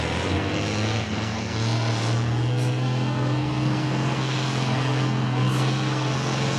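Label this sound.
tractor engine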